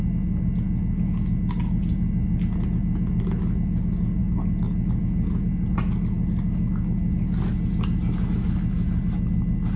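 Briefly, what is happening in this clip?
Close-up crunching and chewing of a tortilla chip scooped with burrito-bowl food, in scattered crunches over a steady low hum.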